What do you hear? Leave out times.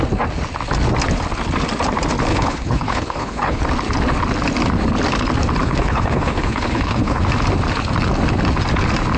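Mountain bike descending a rocky, stone-flagged trail: tyres clattering and knocking over the stones, with the bike rattling, under steady wind buffeting on the GoPro's microphone.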